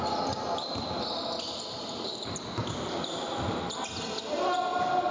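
Basketball game sounds in a large sports hall: a basketball bouncing on the wooden court and sneakers squeaking, with players' voices calling out, louder near the end, all echoing in the hall.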